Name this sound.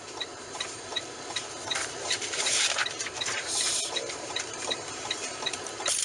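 ticking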